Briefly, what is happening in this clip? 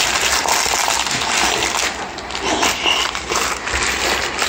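Boxer dog chewing and mouthing a plush toy: faint, irregular crinkling and rustling of the fabric, with small crunching clicks.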